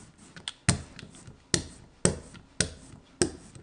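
A brayer is rolled back and forth through block-printing ink on an inking slab. It makes a sharp clack at each stroke, about six in all, roughly one every half second.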